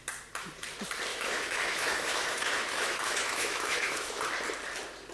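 Audience applauding: a few separate claps that swell into steady applause and die away near the end.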